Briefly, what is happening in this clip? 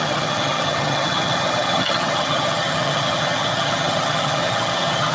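Boom truck's engine running steadily, driving the crane's hydraulics as a pallet of cedar decking is lowered to the ground.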